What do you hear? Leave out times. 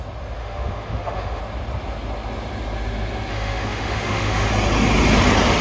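Class 43 HST arriving and braking to a stand.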